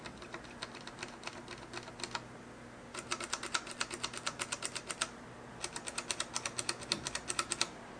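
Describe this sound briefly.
Low-profile mechanical keyboard switches (Gateron low-profile and Keychron optical switches in linear, tactile and clicky types) being pressed rapidly on a switch tester, one switch type after another.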